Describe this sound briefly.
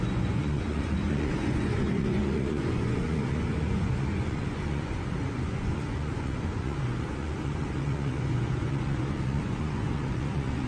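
Steady low background rumble with a faint hum, unchanging throughout.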